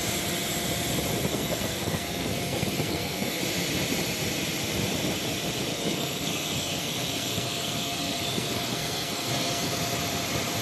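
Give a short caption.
Steady jet turbine noise from a parked Airbus A330 MRTT: a continuous high whine over a loud, even rush that holds without change in pitch.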